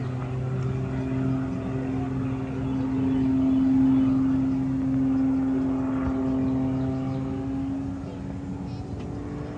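Aerobatic stunt plane's engine droning overhead with a steady pitch. It grows loudest about four seconds in, then eases off while its pitch rises a little near the end.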